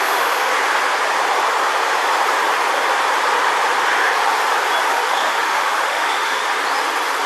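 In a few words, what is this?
background noise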